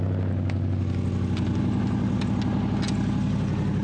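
Car engine idling steadily just after being started, with a few light clicks over it.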